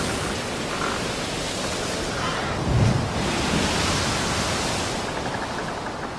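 A loud rushing noise that surges twice, each surge opening with a low thump, then fades away near the end.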